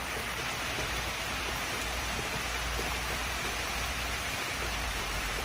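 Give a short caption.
Steady rain falling on grass and trees, an even hiss with no distinct drops or other events.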